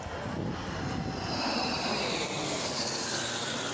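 Six Aero L-39 Albatros jet trainers flying over in close formation, their jet engines growing louder over the first second and a half and holding there. A high whine slides slowly down in pitch as they pass.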